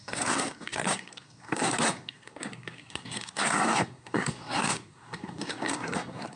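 Packing tape being slit and ripped off a cardboard shipping box, with the cardboard flaps rustling and scraping as they are pulled open: a run of short, noisy rips and rustles.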